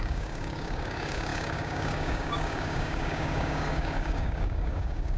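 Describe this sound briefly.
Large articulated four-wheel-drive diesel tractor running steadily under load while pulling a multi-bottom moldboard plow.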